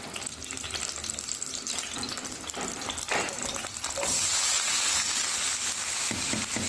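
Oil heating in a frying pan with a light sizzle. About halfway through, diced red onions are tipped in and the sizzle grows louder and brighter, then holds steady.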